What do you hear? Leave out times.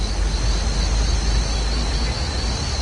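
Insects chirring steadily in a high, pulsing drone over a low rumble.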